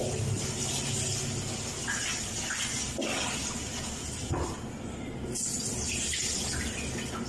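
Rice being washed in a plastic tub under the kitchen tap: running water and hands swishing the grains, with a couple of sharp knocks against the tub or sink.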